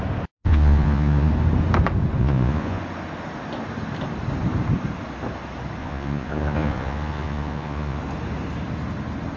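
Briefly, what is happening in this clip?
Steady engine running low under a bed of passing road traffic.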